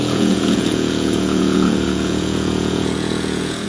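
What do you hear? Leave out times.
Electric jigsaw with an HSS metal-cutting blade sawing through the camper's roof panel to enlarge the skylight opening. It runs in several cuts with brief stops, the motor tone steadier in the later cuts.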